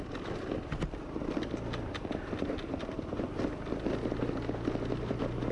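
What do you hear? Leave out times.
Yamaha Fascino scooter under way, its single-cylinder engine running with its note rising and falling as the throttle changes, with wind noise on the microphone.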